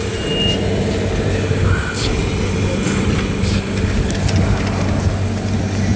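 Stadler Variobahn tram arriving and standing at the platform, giving a steady low hum. A short high tone sounds about half a second in, and a few faint clicks follow.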